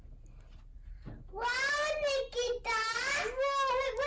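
A child's high voice singing or calling out in long, wavering notes with short breaks, starting about one and a half seconds in after a quieter opening.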